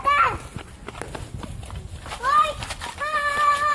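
A high-pitched voice calls out in short wordless exclamations, then holds one long steady call near the end.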